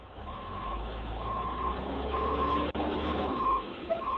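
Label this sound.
backhoe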